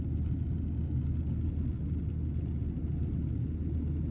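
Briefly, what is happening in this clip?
Boeing 737-800 cabin noise during the climb after takeoff: its CFM56-7B turbofan engines and the rushing airflow make a steady low rumble that does not change.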